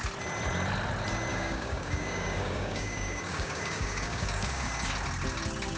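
A truck's reversing alarm beeping about six times, roughly one beep a second, over the noise of its running engine.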